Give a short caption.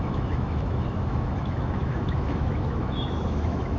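Fountain water splashing and trickling steadily, with short high bird chirps a couple of times.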